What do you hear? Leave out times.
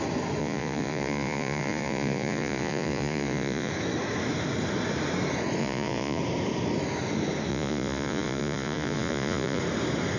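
Long-handled propane torch burning with a loud, steady rushing flame, playing over stainless steel to heat-tint it blue. Its tone shifts slightly now and then as the flame is swept across the metal.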